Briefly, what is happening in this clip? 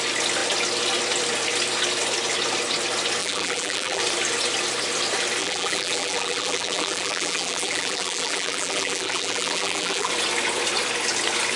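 Steady rushing water in a terrapin tank, unchanging throughout, with a faint steady hum underneath.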